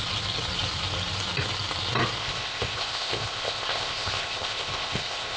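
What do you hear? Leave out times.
Vegetables sizzling in a hot frying pan as water is added a little at a time, with a spatula stirring and scraping them around the pan.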